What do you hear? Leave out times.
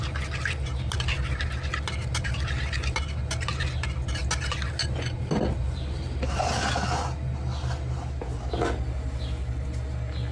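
Spoon stirring a runny yogurt marinade in a ceramic bowl: light clinks and scrapes against the bowl.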